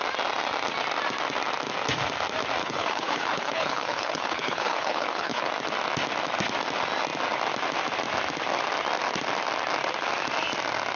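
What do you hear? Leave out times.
Fireworks display going off continuously: dense crackling and popping throughout, with sharper bangs standing out a few times.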